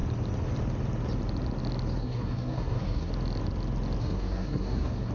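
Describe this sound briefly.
Motorcycle engine running steadily under way, with wind and road noise on the camera's microphone.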